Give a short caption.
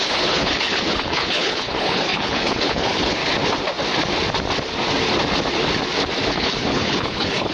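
A passenger train running at speed, heard from an open coach window: wind rushing over the microphone over the rumble and clatter of wheels on the track.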